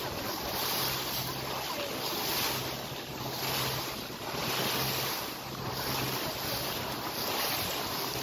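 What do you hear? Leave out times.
Wind buffeting the microphone over water rushing and splashing past the hull of a moving boat, with a low steady hum underneath.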